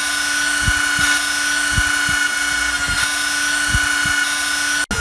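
Parkside PWSA 12 B1 12 V cordless angle grinder running free with no load, a steady whine at full speed; right at the end it begins to wind down, its pitch falling.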